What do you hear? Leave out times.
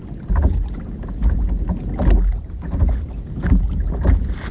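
Wind rumbling on the microphone of a fishing kayak, with scattered knocks and clicks of gear and handling against the hull.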